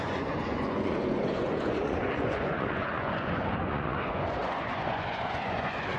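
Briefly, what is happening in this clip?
Jet engine noise from a Eurofighter Typhoon and an F-15 manoeuvring low in a mock dogfight. It is a loud, steady roar.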